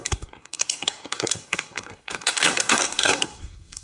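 Groceries being handled in a plastic shopping bag: irregular rustling and crinkling of plastic packaging and bag with many light clicks and knocks. It is busiest between about two and a half and three and a half seconds in, then dies away at the end.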